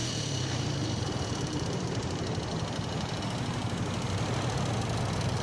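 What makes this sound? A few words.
motorcycle engine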